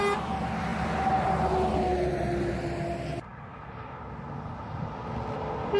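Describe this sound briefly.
Motorway traffic rushing past.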